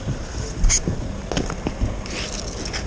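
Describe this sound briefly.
Irregular metal clanks, knocks and rattles as the hinged side panel and latches of a 1993 Iveco Turbo Daily's dropside load bed are handled.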